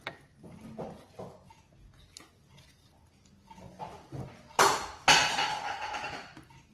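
Soft squishing and light clinks of hands mixing masala-coated yam slices in a steel bowl. About four and a half seconds in come two loud noisy bursts, a short one and then a longer one that fades out.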